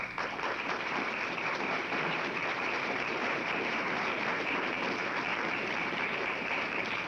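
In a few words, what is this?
audience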